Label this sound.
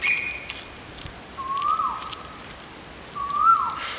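bird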